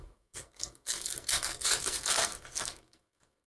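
Soft rustling and scraping of glossy chrome trading cards sliding against each other as they are flipped through by hand, with a few faint clicks first and a burst of rustling lasting about two seconds.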